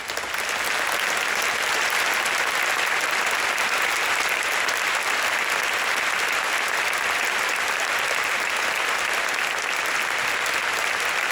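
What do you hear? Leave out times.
A large stadium crowd clapping steadily, a dense even patter of many hands.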